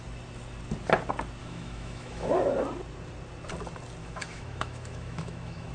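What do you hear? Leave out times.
Handling a rack of raw pork spare ribs: scattered light clicks and knocks.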